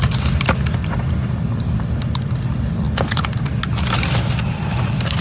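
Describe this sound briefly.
Scattered crinkles and small clicks as fingers pick and tug at the packaging wrapper on a toy dinosaur surprise egg, over a steady low hum.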